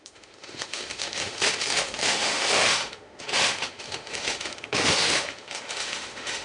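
Plastic bag and paper sheet crinkling and rustling in irregular bursts as they are handled and pulled apart.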